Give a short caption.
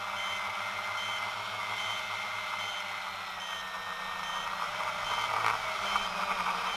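Quanum Nova quadcopter's brushless motors and propellers whining steadily close to the mic, the pitch wavering up and down as the throttle changes, over a rushing air noise. A faint high beep repeats evenly throughout.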